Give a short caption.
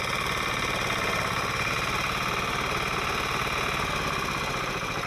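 Westwood ride-on mower's diesel engine running as it moves a heavy twin-axle trailer, growing louder as it comes closer.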